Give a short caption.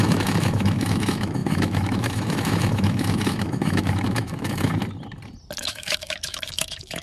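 Small electric motor driving a toy-scale concrete mixer drum, with wet concrete being poured out.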